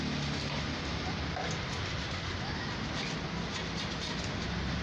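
Scattered light clicks and taps of a metal paint scraper working against a steel gate, with one sharper knock a little under one and a half seconds in.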